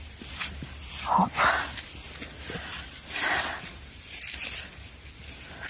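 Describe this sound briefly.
Short, separate rustles and scrapes of a small mushroom knife cutting saffron milk caps at the stem in dry pine needles and grass, with the hand moving through the litter.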